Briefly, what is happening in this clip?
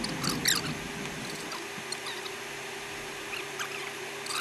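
Cabin noise of a 4x4 driving over sand dunes: a steady hum with many short squeaks and creaks from the interior.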